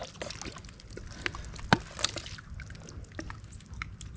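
Hands digging in soft, wet tidal mud at a mud crab burrow: scattered wet squelches, sucks and sharp little clicks and pops as the mud is worked and pulled out, the sharpest pop about two seconds in.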